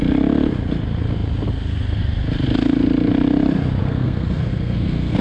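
Husqvarna 701's single-cylinder four-stroke engine running through an Akrapovic slip-on exhaust with the dB killer removed, the note rising and falling twice as the throttle is opened and eased off under way.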